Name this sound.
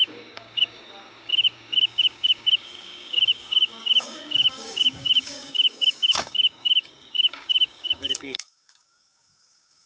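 animal call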